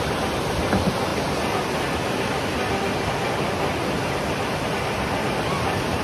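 Whitewater rapids rushing over boulders: a steady, loud wash of moving water.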